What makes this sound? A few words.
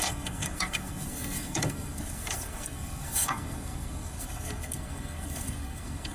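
bolts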